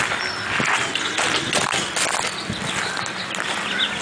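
Irregular footsteps with sharp clicks and crackles, several close together in the first two and a half seconds, then a few scattered ones.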